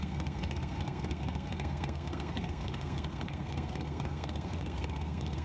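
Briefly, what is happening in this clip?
Harley-Davidson Screaming Eagle 131 stage 4 V-twin idling steadily, with a lumpy cammed idle that gives a thump and a gallop.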